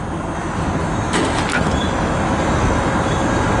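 Steady low rumble of vehicles and machinery running, with a couple of brief metallic clatters about one and a half seconds in.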